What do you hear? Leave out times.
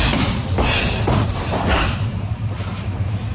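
Karate punches and kicks landing on a hanging heavy bag and a freestanding Versys striking dummy: a quick string of sharp thuds and slaps in two flurries, about eight hits in all.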